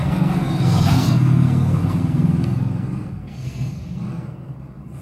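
A low rumble that swells over the first second or two and fades out by about three seconds in, with a pen scratching faintly on paper as a coil is drawn.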